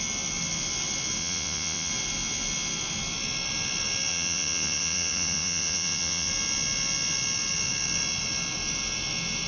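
Ultrasonic cleaning bath running with a water-filled bottle immersed: a steady hiss with several high ringing tones over a low hum. One high tone grows stronger about three and a half seconds in.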